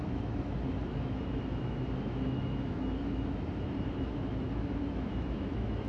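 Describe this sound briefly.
Steady drone of a ship's engine-room machinery running: a deep, even hum with a thin steady whine above it.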